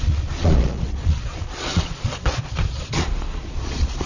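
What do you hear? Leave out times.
A goose-down sleeping bag's nylon shell and a down jacket rustling and rubbing as the bag is spread out and arranged, in irregular swishes with a few brief soft knocks.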